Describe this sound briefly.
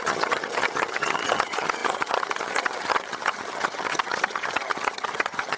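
A large crowd applauding, many people clapping at once in a dense, steady patter.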